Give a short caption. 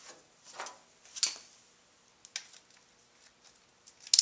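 Ratchet wrench and metal tools handled at a motorcycle's oil drain plug.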